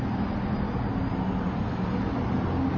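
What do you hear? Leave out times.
City street traffic: buses and cars running and passing.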